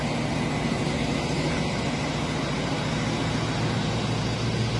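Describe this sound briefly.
Heavy diesel engines of a heavy-haul truck and modular transporter running steadily at low revs.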